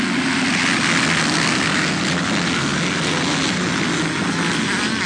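A full pack of motocross bikes accelerating hard off the start at full throttle. Many engines run together in a loud, continuous din as the bikes sweep past close by.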